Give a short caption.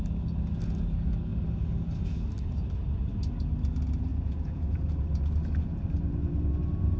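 Steady low rumble of a route bus's engine and tyres heard from inside the passenger cabin, with scattered faint ticks and rattles.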